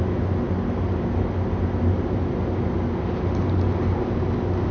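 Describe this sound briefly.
Steady low mechanical hum, like an engine or machinery running.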